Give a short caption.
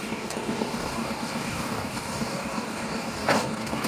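Backhoe loader's diesel engine running and revving as the machine drives and lifts a full front bucket of soil.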